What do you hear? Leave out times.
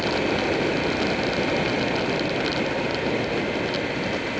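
Buell 1125R's liquid-cooled V-twin engine running steadily under way, mixed with wind and road noise on the bike-mounted camera.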